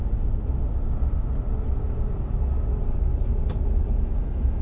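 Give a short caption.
VDL city bus driving, heard from the driver's seat in the cab: a steady low rumble of engine and road noise, with a faint whine that rises and falls slightly with speed and occasional small clicks.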